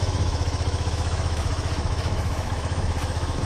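Yamaha FZ-S V2.0's 149 cc single-cylinder four-stroke engine idling steadily.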